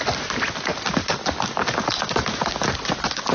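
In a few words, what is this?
horse hooves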